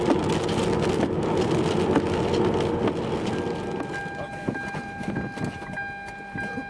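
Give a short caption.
Car driving on a wet road.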